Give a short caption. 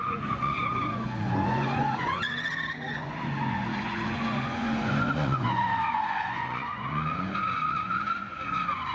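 Pontiac GTO's V8 doing donuts: the rear tyres squeal without a break, wavering in pitch.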